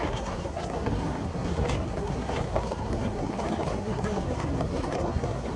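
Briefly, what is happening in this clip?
Renault Duster driving slowly over a rough, rocky dirt track: a steady mix of engine, tyres on loose stone and wind on the microphone.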